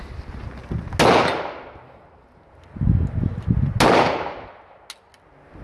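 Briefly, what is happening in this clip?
Handgun shots.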